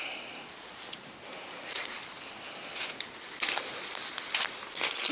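Blue-and-gold macaw playing on its back on bedding with a tennis ball: soft rustling and scratching of feathers and claws on the cloth, then a run of sharp clicks and taps in the second half as it grips the ball with its beak and feet.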